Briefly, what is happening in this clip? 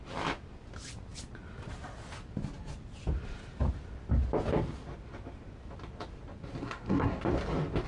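Scattered plastic clicks, knocks and rubbing as a fin is pushed into a freshly installed Futures fin box set in a foam surfboard blank.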